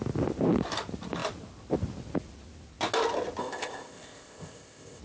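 Nerf Roughcut 2x4 blaster firing foam darts, which it shoots two at a time, while plastic cups are knocked over and clatter onto the floor. It comes as a string of separate sharp knocks and clacks, the loudest about three seconds in.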